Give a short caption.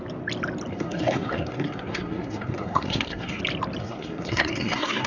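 Small waves lapping and dripping against shoreline rocks.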